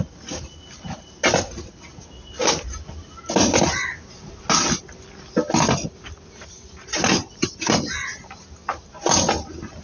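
A metal hoe blade scraping and scooping loose dry soil, in about nine irregular strokes roughly a second apart, as a small hole is filled back in.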